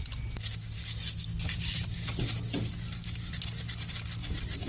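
Scattered light metallic clicks and ticks of a hex key loosening the starter's mounting bolts on an ATV engine, over a steady low hum.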